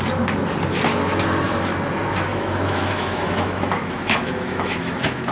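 A few scattered clicks and knocks of hands handling the anti-theft gate's power supply and cable, the sharpest about four seconds in, over a steady low hum.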